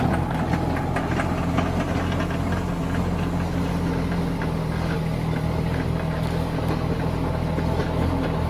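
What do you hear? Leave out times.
Kubota compact diesel tractor engine running steadily under load while its PTO drives a mini rotavator tilling grassy soil, the blades churning the earth behind it.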